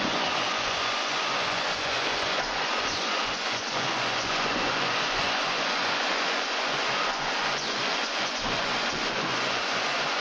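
Steady, loud roar of running factory machinery, overloaded into a harsh, even hiss, with a few faint knocks.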